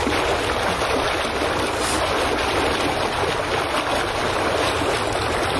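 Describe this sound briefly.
Water splashing and lapping steadily close to the microphone.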